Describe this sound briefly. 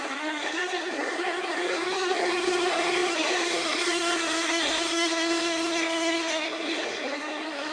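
Several radio-controlled model tunnel boats racing, their small two-stroke engines whining together at high revs in overlapping steady pitches that shift a little as the boats pass.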